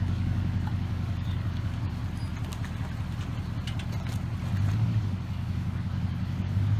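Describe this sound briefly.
An engine idling with a steady low hum.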